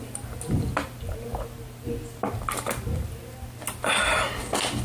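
Close-miked mouth sounds of drinking from a plastic bottle: a few small wet clicks and swallows, and a short breath out about four seconds in.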